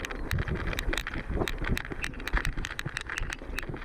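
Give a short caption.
Mountain bike ridden over rough trail: a dense, continuous rattle and clatter of small knocks, with a low rumble that swells now and then.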